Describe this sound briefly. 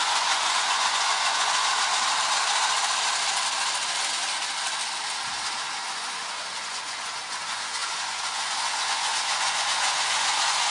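Hornby O gauge tinplate model train running on tinplate track: a steady high metallic rattle of wheels and mechanism with rapid fine clicking.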